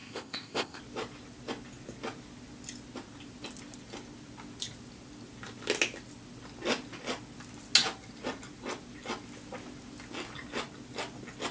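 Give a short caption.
Close-miked chewing of crunchy cucumber spears soaked in vinegar and oil.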